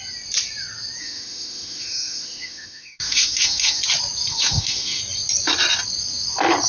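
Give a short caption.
Steady chorus of insects with birds chirping now and then.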